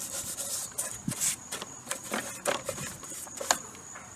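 An old paint brush dabbing and scrubbing runny paint stripper over ceramic and metal lamp parts in a plastic tray: irregular wet bristle swishes with light knocks, the sharpest tap a little before the end, then dying down.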